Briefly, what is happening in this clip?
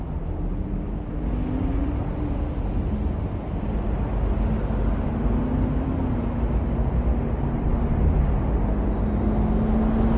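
Car driving through city traffic.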